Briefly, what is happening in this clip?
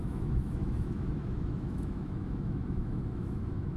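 Car driving at motorway speed, heard from inside the cabin: a steady low rumble of road and engine noise, with a few faint ticks.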